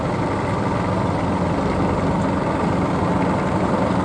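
Vintage Fordson tractor's engine running steadily at low revs as the tractor drives slowly past.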